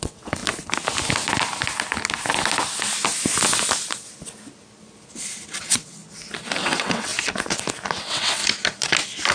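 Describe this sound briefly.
Crinkly, water-damaged magazine pages being turned by hand, crackling in about five bursts of dense crinkles with short quiet gaps between turns.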